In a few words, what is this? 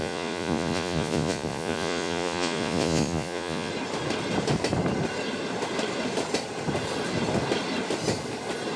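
train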